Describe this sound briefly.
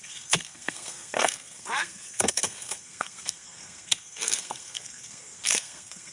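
Long-handled steel harvesting chisel jabbing at the stalk of an oil palm fruit bunch.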